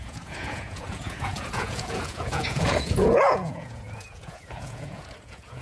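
A dog gives one loud bark about halfway through, with fainter dog noises around it.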